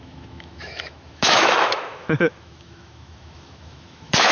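Two single gunshots about three seconds apart, each with a short echo trailing off.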